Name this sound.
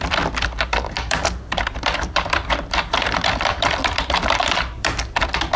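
keyboard typing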